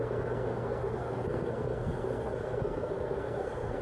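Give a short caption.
Coin-op electric chair running its show: a steady electrical buzzing rush over a low constant hum.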